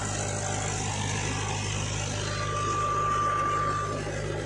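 Mahindra tractor's diesel engine running steadily. A brief high whine rises over it about two and a half seconds in.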